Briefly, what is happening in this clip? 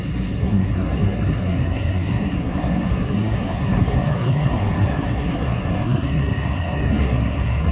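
Sydney Trains double-deck electric train moving along the platform: a steady whine from the electric drive over continuous low wheel-and-rail rumble.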